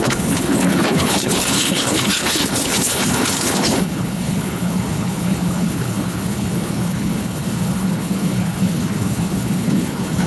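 Car keys jangling and rattling after the car is switched off. The jangling stops suddenly a little over three seconds in, leaving a steady low hum.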